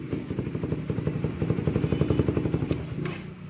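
Suzuki Raider R150 Fi's single-cylinder engine running through an open exhaust pipe with the silencer removed, a fast, uneven exhaust beat. About three seconds in it drops to a quieter, steadier low hum.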